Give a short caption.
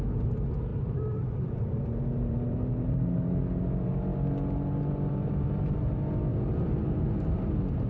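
Car engine heard from inside the cabin, accelerating hard on a track lap.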